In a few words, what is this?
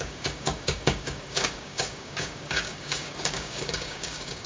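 plastic spoon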